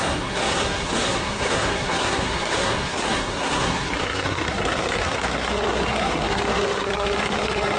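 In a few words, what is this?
tractor engine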